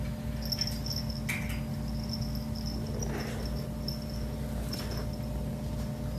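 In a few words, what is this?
kitten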